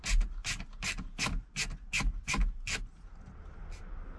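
Repeated rasping rub strokes, evenly spaced at about two and a half a second, which stop about three seconds in.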